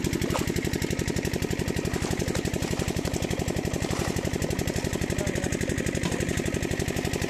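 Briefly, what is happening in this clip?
Boat engine running steadily with a fast, even chugging.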